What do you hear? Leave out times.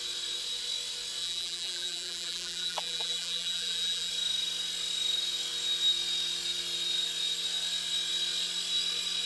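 Silverlite Spycam 2 toy coaxial RC helicopter's electric motors and rotors spinning up with a quickly rising whine.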